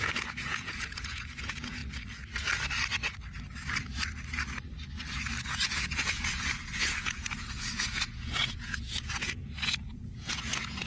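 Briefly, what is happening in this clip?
Printed cardboard 3D puzzle pieces handled and pushed together by hand: crisp rustling and scraping of card with many short clicks and snaps as tabs slot into place.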